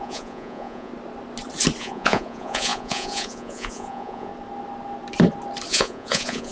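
Football trading cards being handled: a stack is lifted from the box and flipped through by hand, giving several short, sharp snaps and slides of card stock at irregular intervals. A faint steady hum runs underneath.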